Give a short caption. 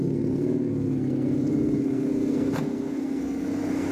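Citroën 2CV air-cooled flat-twin engine with a worn starter: a few short cranking bursts.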